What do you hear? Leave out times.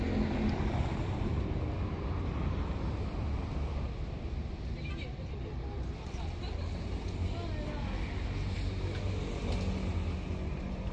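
Outdoor street ambience: a steady low rumble of traffic and wind on the microphone, with faint voices of passers-by.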